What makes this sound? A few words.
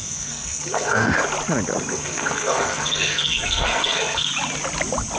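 wading footsteps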